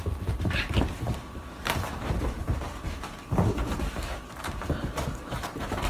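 A miniature dachshund and a Maine Coon cat play-wrestling on carpet: irregular soft thumps, scuffles and scrabbling paws, with a couple of sharper knocks.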